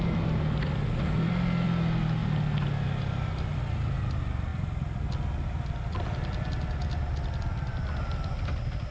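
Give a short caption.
Yamaha R15 v3 motorcycle's single-cylinder 155 cc four-stroke engine heard from an on-board camera while riding. Its revs climb and drop back again and again.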